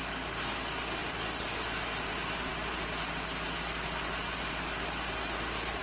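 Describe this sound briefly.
Steady background noise, an even hiss with a low hum underneath, with no separate sounds standing out from it.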